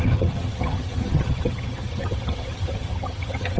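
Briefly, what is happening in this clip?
A canoe being poled through a shallow, rocky riffle: rushing river water with irregular knocks and clunks as the pole strikes stones and the canoe, and some low thumps.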